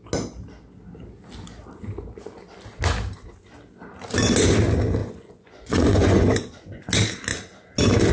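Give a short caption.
Serrated table knife and fork clicking and scraping against a ceramic plate while cutting food.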